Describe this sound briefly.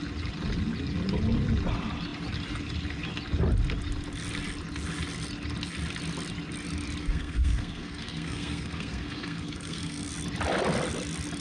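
Small fishing boat on the water: a faint steady low hum, broken a few times by short knocks and splashes.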